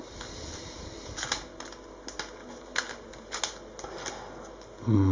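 Plastic QiYi Clover Pyraminx puzzle being turned by hand: light, irregular clicks of the pieces as the layers are twisted, about half a dozen in a few seconds. A person's voice makes a short sound near the end.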